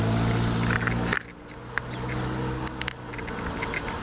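A motor vehicle's engine running close by with a steady low hum that cuts off sharply about one and a half seconds in. After it comes steady road and wind noise with a quick, regular light ticking.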